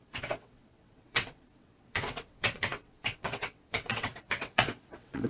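Keys clicking on a Commodore 64G keyboard as a LOAD command is typed: about fifteen keystrokes, two spaced ones and then a quicker run through the last few seconds.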